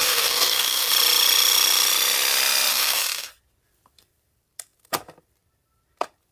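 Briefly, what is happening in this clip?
MUSASHI WE-700 corded electric weeding vibrator running with its vibrating blade in the soil, a steady buzz with a high, wavering whine.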